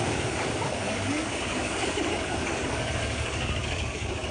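Big Thunder Mountain Railroad mine-train roller coaster running along its track, heard from a seat on board: a steady rumble and rattle with rushing air.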